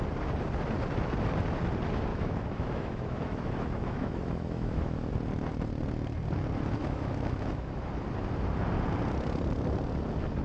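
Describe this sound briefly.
KTM 690 SMC R single-cylinder engine with a Sebring exhaust and no dB-killer, running steadily under way, heard on board with heavy wind noise over the microphone.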